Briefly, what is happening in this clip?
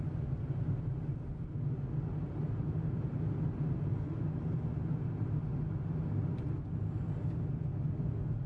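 Steady rumble of a car driving along a paved country road, with engine and tyre noise heard from inside the cabin.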